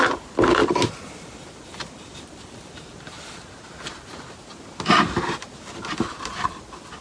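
Hands handling craft pieces on a plywood worktable: two short knocks and rubs as things are set down in the first second, then, about five seconds in, cloth rubbing and scraping against wood as a fabric pocket is pressed onto a wooden breadboard.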